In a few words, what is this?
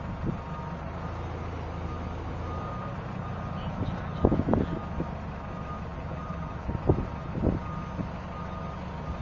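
backup alarm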